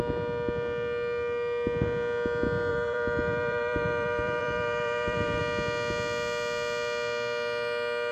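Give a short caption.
Rotating electromechanical warning siren holding a steady tone at full speed. Its loudness fades and swells slowly as the horn turns away and back.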